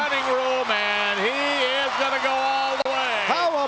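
A male play-by-play announcer shouting excitedly over a long punt return, his words drawn out and held at a raised pitch.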